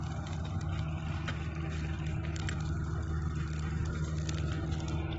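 Steady low drone of an engine running, with faint scattered clicks over it.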